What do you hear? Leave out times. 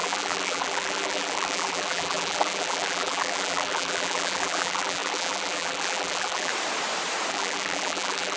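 Steady rain falling: a dense, even hiss that holds without breaks.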